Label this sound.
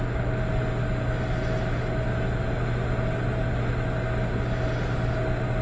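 electric fireplace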